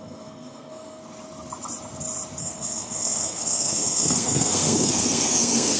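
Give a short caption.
Electric locomotive approaching and running through a station: its wheel and running noise on the rails grows from faint to loud.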